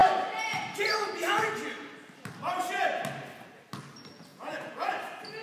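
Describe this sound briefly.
Basketball bouncing on a hardwood gym floor during play, under indistinct shouting and talk from players and spectators, all echoing in the large gym.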